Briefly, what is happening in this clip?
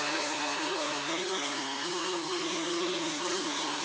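Modified pulling truck's engine at full throttle, pulling the sled.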